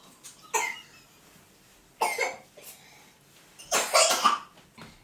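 Three short coughs about a second and a half apart, the last the loudest.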